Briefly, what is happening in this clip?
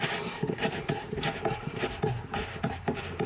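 Hand screwdriver working a screw at a plastic fitting on a wooden wall: irregular scraping, clicks and taps.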